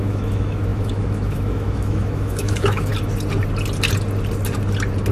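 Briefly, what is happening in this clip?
Water dripping and splashing lightly in a bowl as hands rub and wash raw chicken pieces with lime halves.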